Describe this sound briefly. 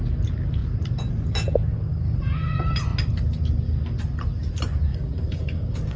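Metal spoons clicking and scraping against plates during a meal, over a steady low hum.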